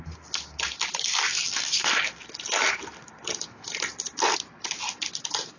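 A hockey card pack wrapper being crinkled and torn open by hand, in an irregular run of crackles and rips.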